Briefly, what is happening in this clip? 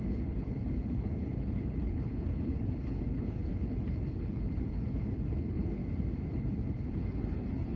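Airbus A321 cabin noise heard from a passenger seat during the descent: a steady drone of engines and airflow, strongest in the low end, with a faint high steady whine over it.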